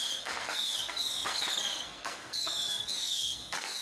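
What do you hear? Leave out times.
A rapid string of whistling fireworks set off for a temple procession.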